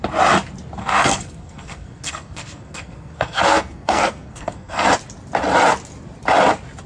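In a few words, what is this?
broom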